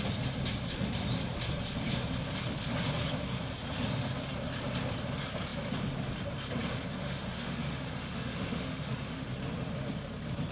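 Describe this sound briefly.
Engine of a Kartar knotter, a farm machine, running steadily under load with an even, unchanging hum.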